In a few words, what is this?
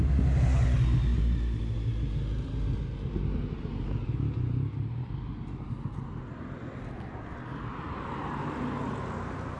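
car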